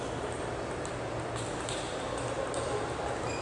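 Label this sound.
table tennis ball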